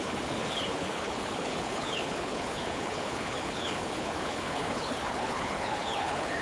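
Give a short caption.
Floodwater of the swollen Borapani river rushing through a flooded village, a steady rushing noise.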